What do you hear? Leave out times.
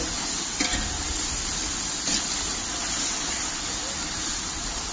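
Sliced onions sizzling in hot oil in a large metal pot, stirred with a slotted metal ladle.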